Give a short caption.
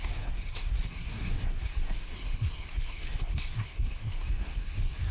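Cross-country skis sliding downhill on groomed snow with a steady hiss.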